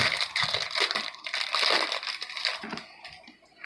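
Crinkling and crackling of a foil trading-card pack wrapper as it is torn open and handled, a dense run of crackles for about two and a half seconds. Fainter handling of the cards follows near the end.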